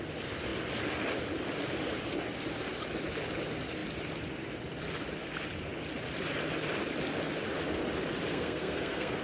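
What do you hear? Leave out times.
Wind buffeting the microphone and waves washing against a rock breakwall, with a low steady hum of boat motors on the channel beneath.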